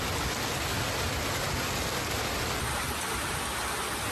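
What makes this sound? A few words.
rain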